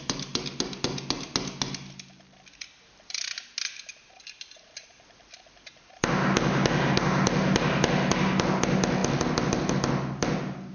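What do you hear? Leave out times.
Snap-off utility knife blade scraped rapidly back and forth across a phone's flexible-glass screen protector, a fast run of short scratchy strokes. It comes in several long spells with brief pauses.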